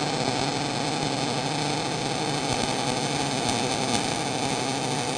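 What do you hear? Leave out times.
MIG (gas metal arc) welding arc, solid wire under argon–CO2 shielding gas, burning steadily along a steel butt joint. It gives an even, unbroken crackle with no pauses.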